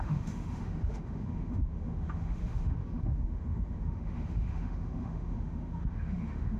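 Steady low rumble on board a small boat at sea, with a sharp knock about a second in and another about six seconds in.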